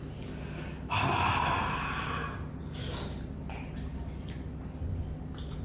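Close-up eating sounds of two people eating rice and curry by hand: fingers scraping steel plates and wet mouth noises. About half a second in, one loud noisy breath stands out, fading over a second and a half, with a shorter one a couple of seconds later.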